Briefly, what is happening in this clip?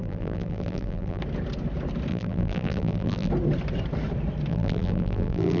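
Off-road SUV engines running at low revs while crawling down a steep dirt track in first gear, held back by engine braking.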